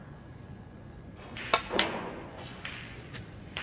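Snooker shot: a sharp click of the cue tip striking the cue ball about one and a half seconds in, then a louder clack as it strikes a red a moment later. A few fainter ball clicks follow as the red is potted.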